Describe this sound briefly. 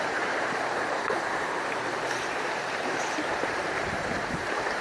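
Shallow river water flowing steadily over rocks.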